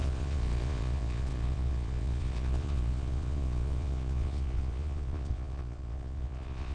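Polaris side-by-side utility vehicle's engine running with a steady low hum as it drives up, with a rougher noise over it, easing off in the last few seconds as it slows.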